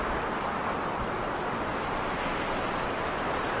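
Steady, soft wash of ocean-wave ambience.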